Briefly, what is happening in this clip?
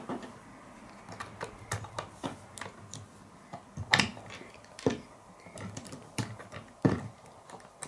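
K'nex plastic rods and connectors clicking and clattering as they are handled and snapped together on a wooden tabletop, in scattered, irregular clicks.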